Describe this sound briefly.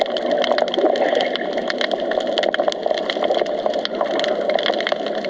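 Underwater ambience picked up by a camera on the seabed: a steady water hiss with a constant crackle of many small clicks.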